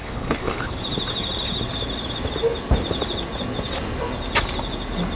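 Insects trilling outdoors: a fast pulsed trill repeated in phrases of a second or two, with a thinner, higher chirp alongside. A single sharp click comes about four and a half seconds in.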